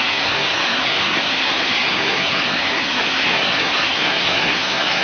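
Waterfall: water cascading down a face of boulders in a loud, steady rush.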